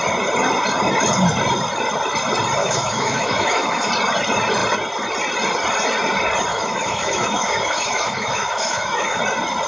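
Small spinning fishing reel being cranked to bring in a hooked fish, a continuous fine ratcheting click.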